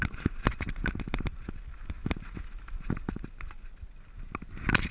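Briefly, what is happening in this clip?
Mountain bike rattling down a rocky dirt trail: tyres crunching over stones and loose earth, with loud, irregular knocks and clatter as the bike hits rocks.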